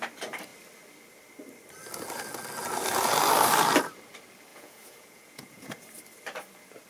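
Tri-ang model diesel locomotive running on the track, its small electric motor and wheels building up over about two seconds as it pulls away, then cutting off suddenly. There are a few sharp clicks near the start and scattered light clicks afterwards.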